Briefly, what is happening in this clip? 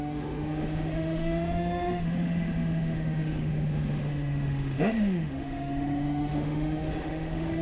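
Triumph Street Triple 675R's 675 cc inline three-cylinder engine running under way, its note climbing slowly as it pulls. Several times the revs drop sharply and pick back up.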